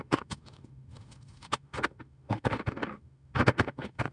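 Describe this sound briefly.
Makeup tubes, compacts and bottles being set down and shuffled into a clear plastic organizer bin.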